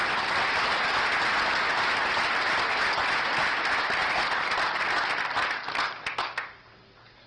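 Audience applauding loudly, a dense clapping that breaks up into a few last separate claps about five and a half seconds in and then stops.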